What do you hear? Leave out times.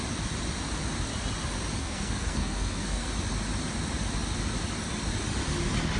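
Road traffic: a steady low rumble of passing vehicles.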